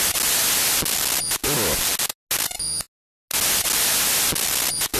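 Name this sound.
static noise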